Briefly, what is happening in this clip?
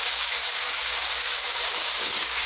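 Pork butt searing fat side down in a hot cast iron braising skillet: a steady sizzle with small crackles.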